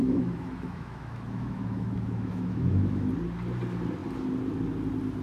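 Hyundai Genesis Coupe's engine and exhaust at low speed as the car rolls slowly across a parking lot, a steady low note with a brief rise in revs about two and a half seconds in.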